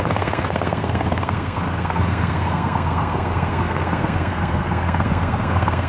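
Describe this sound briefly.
AS532 Cougar helicopter flying low, its rotor blades beating steadily over the noise of its twin turboshaft engines.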